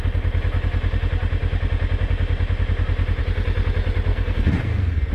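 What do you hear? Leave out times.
Sport motorcycle engine idling steadily with an even, rapid firing pulse.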